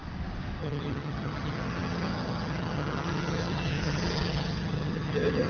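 Steady low outdoor rumble that grows a little louder toward the end, with faint voices about five seconds in.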